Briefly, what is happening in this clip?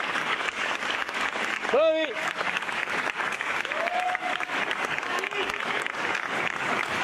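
Audience applauding steadily.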